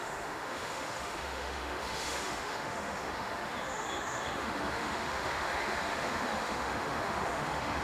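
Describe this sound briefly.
Distant diesel freight train approaching, its locomotives' engine rumble growing gradually louder as it nears.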